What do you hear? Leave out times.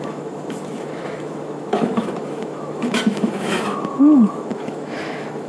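Wooden spatula stirring and fluffing cooked basmati rice in an electric pressure cooker's inner pot: soft scraping.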